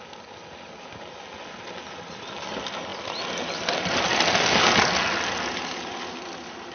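Loaded touring mountain bike towing a BOB trailer rolling past on a dirt road: the tyre noise on the loose surface and the rattle of the rig grow as it comes close, are loudest about three and a half to four and a half seconds in, then fade as it rides away.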